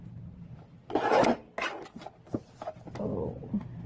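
A sheet of paper being turned over and slid across a paper trimmer into position: one loud rasping rub about a second in, then a few light taps and a softer rub.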